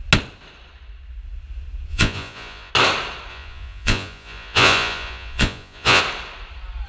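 Gunfire in an indoor shooting range: eight shots about a second apart. Some are short sharp cracks and others carry a longer echoing tail off the range walls.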